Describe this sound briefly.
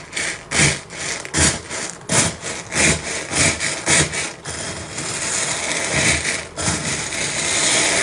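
A hand raking and squeezing through a bowlful of small pearl beads: a dense clattering rattle of beads clicking and rubbing together.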